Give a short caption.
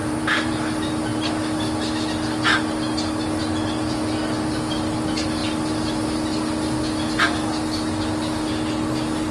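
Outdoor ambience at a swamp: a steady low hum over continuous background noise.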